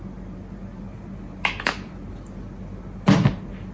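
A plastic cleanser tube being handled and put down: two light clicks a little over one and a half seconds in, then a sharper, louder knock just after three seconds, over a low steady hum.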